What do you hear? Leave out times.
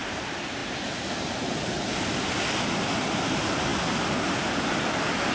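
Ocean waves and wind making a steady rushing noise, with a gusty low rumble of wind on the microphone.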